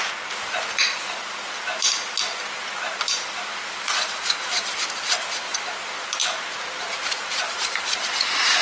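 Scattered light metallic clicks and taps from handling an Uberti Colt 1860 Army replica revolver as its wooden grip is fitted to the frame and a screwdriver is set to the grip screw.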